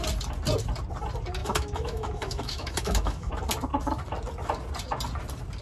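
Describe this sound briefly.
Chickens giving low, drawn-out coos and soft murmurs, with a few sharp clicks as scissors snip a hen's wing flight feathers.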